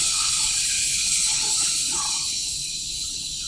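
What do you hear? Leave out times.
Steady high-pitched hiss of room tone, with faint, scattered soft sounds beneath it and no distinct clicks or knocks.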